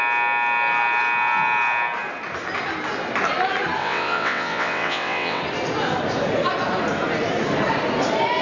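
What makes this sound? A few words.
scoreboard horn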